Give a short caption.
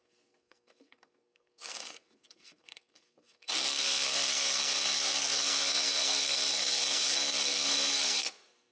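Milwaukee cordless ratchet backing out the power steering pump's 12 mm bolts. It runs in several short bursts.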